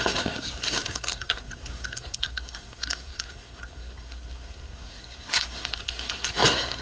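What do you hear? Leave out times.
A fabric bag being handled.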